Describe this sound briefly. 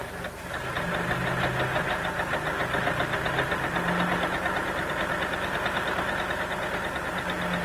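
Electric sewing machine running a long basting stitch down a marked line, with a rapid, even chatter of stitches over a motor hum.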